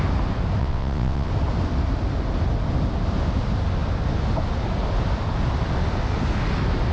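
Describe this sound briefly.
Steady low rumble of outdoor street ambience.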